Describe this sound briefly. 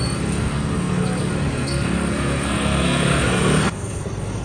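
Street traffic noise with a motor vehicle's engine running steadily.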